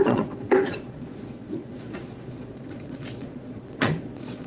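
Raw ground sirloin pushed off a plate and dropping into a plastic stand-mixer bowl: a few soft thuds and plops in the first second, then one more knock about four seconds in.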